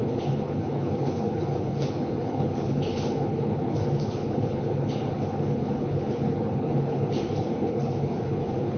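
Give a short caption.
Garlic being peeled and trimmed with a kitchen knife: frequent small crackling clicks of blade and papery skins.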